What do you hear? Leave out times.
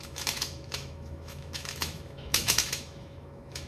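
Plastic 3x3 Rubik's cube being turned fast during a timed solve: irregular plastic clicks and clacks of the layers snapping round, in quick flurries with short pauses between them, over a faint steady hum.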